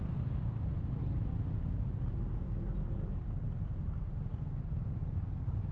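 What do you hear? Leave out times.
Steady street traffic noise with a heavy low rumble, running on without a break.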